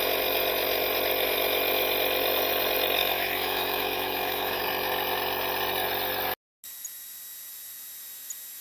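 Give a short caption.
The UTRAI Jstar6 jump pack's built-in 12-volt air compressor runs steadily under load, pumping up a large truck tire from low pressure.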